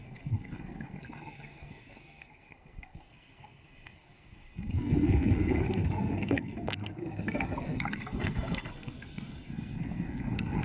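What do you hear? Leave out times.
Scuba diver breathing through a regulator underwater: a hiss on each inhale.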